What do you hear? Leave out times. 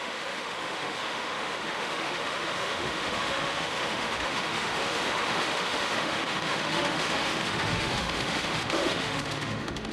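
Steady rain falling on a car's windshield and roof, heard from inside the car.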